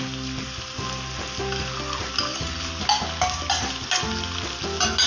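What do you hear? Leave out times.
Minced pork and beef sizzling as it goes into a hot wok of olive oil and onions.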